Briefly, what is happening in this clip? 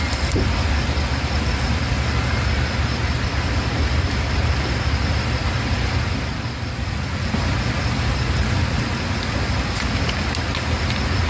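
Steady low outdoor rumble.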